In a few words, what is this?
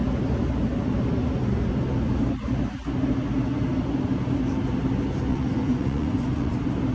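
kitchen equipment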